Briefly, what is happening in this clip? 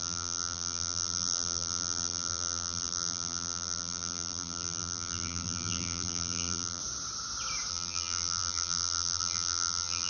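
Chorus of Brood X periodical (17-year) cicadas: a loud, unbroken drone with a steady high-pitched whine over a lower steady tone.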